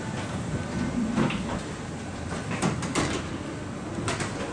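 Passengers walking up a jet bridge: rolling suitcase wheels and footsteps over a steady low rumble, with several sharp clacks as wheels and feet cross the floor.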